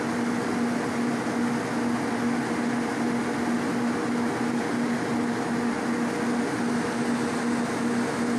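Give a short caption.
Electric radiator cooling fans running steadily: an even rush of moving air with a constant low hum from the fan motors.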